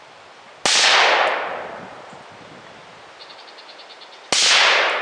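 Two suppressed rifle shots from a .223 with a Dead Air Sandman-S suppressor, firing supersonic loads, about a second in and near the end. Each is a sharp crack followed by an echo that dies away over about a second.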